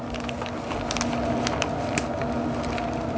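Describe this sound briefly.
A steady mechanical hum with scattered light crackles and taps as shredded cheese is shaken from a plastic bag into an aluminium foil pan.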